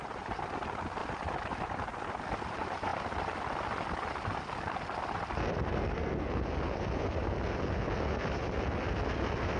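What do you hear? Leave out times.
Car driving along a paved road: a steady rush of wind and road noise.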